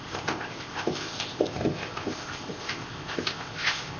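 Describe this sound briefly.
Marker writing on a whiteboard: a run of short, irregular strokes and taps as the letters are written, over a steady low hum.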